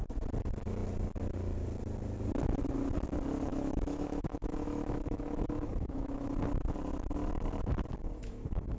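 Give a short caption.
Dirt bike engine running under load on a rough dirt track.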